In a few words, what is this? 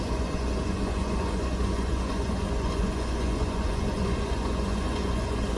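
machine hum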